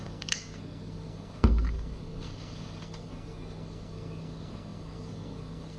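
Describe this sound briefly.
Orange juice poured from a plastic bottle into a glass mug.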